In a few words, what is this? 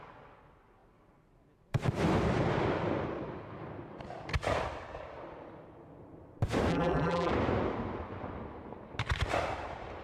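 fireworks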